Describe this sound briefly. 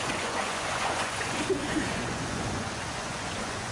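Steady rush and splashing of pool water, with a California sea lion churning the surface at the pool's edge.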